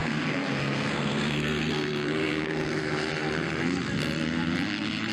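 Several motocross dirt bikes racing on a dirt track, their engines revving up and down as the riders work the throttle.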